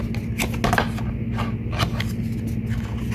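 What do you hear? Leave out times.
A deck of oracle cards being shuffled and handled by hand.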